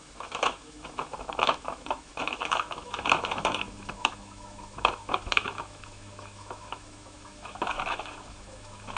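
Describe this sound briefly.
Paper bag being handled and its top folded over by hand, crinkling and crackling in irregular bursts.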